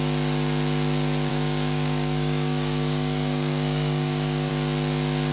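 Steady electrical hum: a low, unchanging drone made of several fixed tones stacked above one another, typical of mains hum in a microphone and amplifier chain.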